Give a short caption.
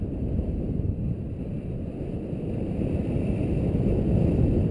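Wind rushing over the microphone of a pilot-mounted camera during a paragliding flight, a steady rumbling buffet that swells and eases in gusts.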